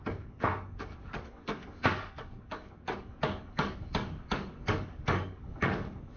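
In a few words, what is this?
hammer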